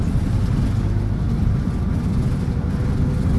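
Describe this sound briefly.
Steady low rumble of a bus's engine and road noise heard from inside the cabin, with a faint whine that rises and falls as it drives along.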